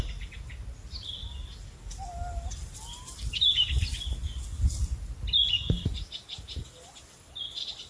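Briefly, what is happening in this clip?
A bird chirping repeatedly.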